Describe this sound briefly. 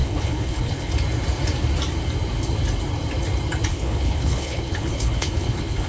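Fish frying in a pan of hot oil: a steady sizzle with small pops and crackles scattered through it.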